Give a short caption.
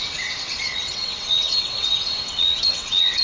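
Dawn chorus of many songbirds singing over one another in spring woodland.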